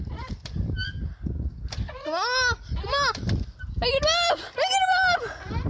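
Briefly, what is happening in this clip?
Swing set squeaking as it is ridden back and forth.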